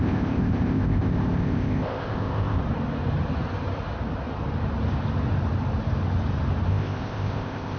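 Steady low engine rumble with waterfront background noise, changing abruptly about one and a half seconds in when a stronger low hum drops away.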